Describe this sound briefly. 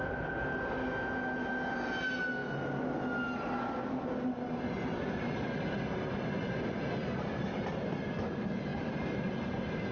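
A 2TE116 twin-section diesel freight locomotive approaches and passes.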